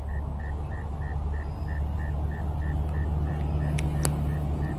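A low, steady engine hum that grows louder, with a faint high chirp repeating about three times a second over it. Two sharp clicks come near the end.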